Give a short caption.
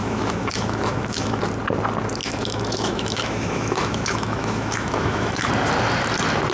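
Close-up eating sounds: a person chewing a mouthful of food, with frequent sharp wet mouth clicks and occasional crunches, over a steady low hum.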